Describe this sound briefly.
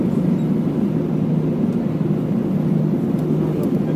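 Cabin noise of a taxiing Airbus airliner heard from inside near a window: the jet engines run at low power with a steady, even hum, with a few faint light clicks now and then.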